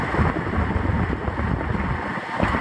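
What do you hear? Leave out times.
Loud wind noise buffeting the microphone of a camera on a road bike moving at about 30 mph. It is a steady rush that wavers in gusts and dips briefly a few times.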